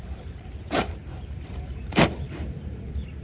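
Soldiers of a drill contingent executing drill movements in unison: two sharp crashes about a second and a quarter apart, the second louder, over a low steady rumble.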